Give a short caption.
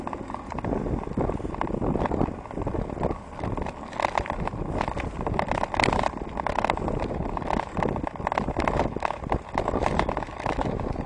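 Bicycle ridden along a tarmac path, heard through a camera mounted on its handlebars: a constant rumble of tyres and vibration with frequent short rattling knocks as the bike goes over the surface.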